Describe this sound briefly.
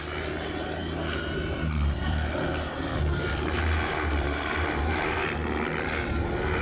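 KDS 600-size radio-controlled helicopter flying aerobatics overhead: rotor blades whooshing and the drivetrain whining, rising and falling in loudness as it manoeuvres. Wind rumbles on the microphone.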